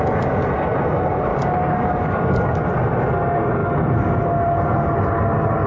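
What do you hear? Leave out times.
Aircraft passing overhead.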